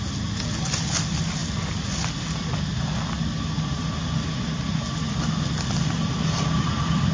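Steady low hum of an engine running in the background, with a few sharp crackles of dry leaves about one and two seconds in. A thin steady tone comes in about halfway through.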